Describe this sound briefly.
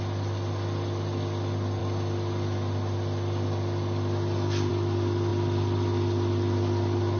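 LG Direct Drive front-loading washing machine running with a steady electric hum.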